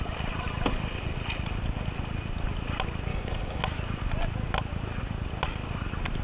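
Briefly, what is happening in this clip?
Four-person racing canoe paddled hard: a steady rush of water and wind.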